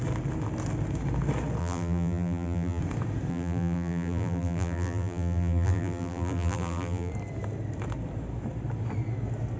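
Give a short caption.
Dry, crumbly grey cement blocks crushed by hand and poured into a plastic basin, with gritty crackles and the patter of falling grit and powder. Under them runs a steady low rumble.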